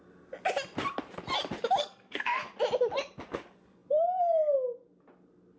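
A toddler laughing in quick bursts for about three seconds, followed by one drawn-out vocal call that falls in pitch.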